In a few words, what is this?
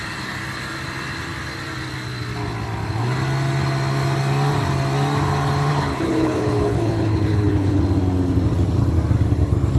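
snowmobile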